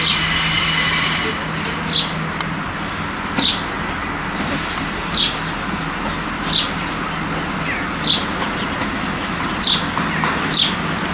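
A diesel multiple unit's engines running with a steady low drone as the train rolls slowly in, while a bird repeats a short, falling chirp about every one and a half seconds.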